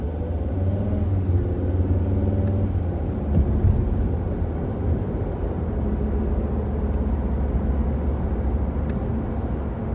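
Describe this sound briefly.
A car heard from inside the cabin, pulling away from a standstill.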